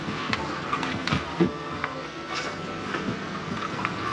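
Steady low hum of an idling boat motor, with a few light knocks.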